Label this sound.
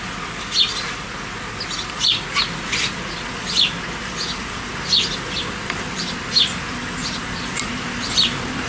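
bird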